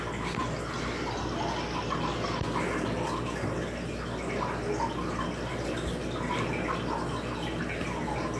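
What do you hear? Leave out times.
Volume Lighting Minster ceiling fan running faintly and steadily.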